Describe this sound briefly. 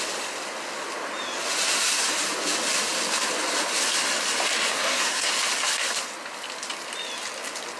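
A plastic shopping bag rustling, with scattered sharp clicks and knocks as things are handled.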